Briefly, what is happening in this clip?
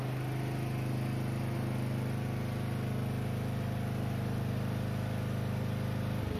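John Deere F525 lawn tractor's engine running steadily while the tractor is driven off its blocks.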